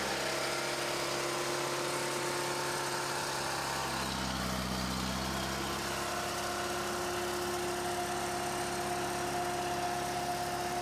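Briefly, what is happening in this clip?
Diesel engine of a red Romanian farm tractor running steadily under load while driving a corn chopper, its note shifting a few times.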